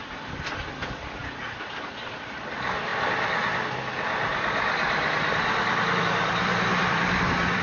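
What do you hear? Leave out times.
Mercedes-Benz Actros 4144 8x8 dump truck's V8 diesel engine running as the truck drives past on a dirt haul road.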